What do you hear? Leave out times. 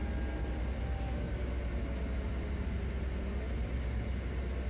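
Interior of a Scania E400 MMC biogas double-decker bus on the move: a deep, steady engine and drivetrain rumble with a whine that rises and falls as the bus pulls away and slows, and an occasional light rattle from the fittings.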